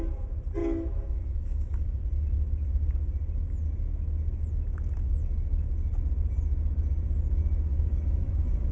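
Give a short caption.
Approaching freight train sounding its horn.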